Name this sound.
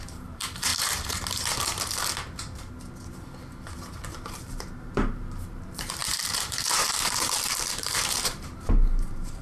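card pack wrapper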